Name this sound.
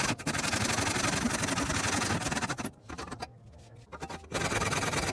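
scraping tool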